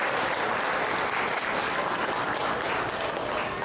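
Audience applauding: steady clapping from many hands, easing slightly near the end.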